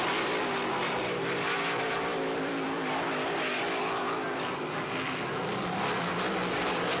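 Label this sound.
racing hydroplane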